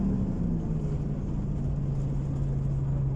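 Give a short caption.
Scania OmniCity city bus heard from inside: the diesel engine and drivetrain hum steadily over a low rumble.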